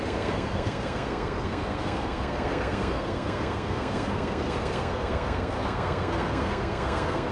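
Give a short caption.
Tank cars of a long oil train rolling past on the rails: a steady rumble of steel wheels and cars, even in level throughout.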